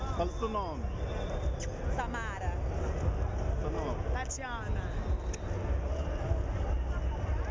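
Crowd of many voices talking and shouting over one another, with a few sharp high calls about two and four seconds in and a constant low rumble underneath.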